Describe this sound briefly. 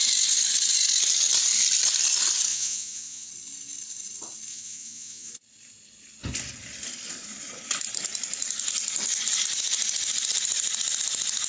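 Battery-powered toy train engines whir and rattle along plastic track, their small electric motors and gears buzzing in long stretches. Sharp plastic clacks and clatters come between the runs, as engines crash and tumble off the track onto the floor.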